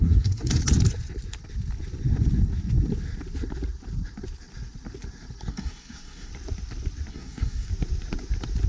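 Running footsteps on a dirt and stone trail, a quick run of knocks, with wind rumbling on the microphone.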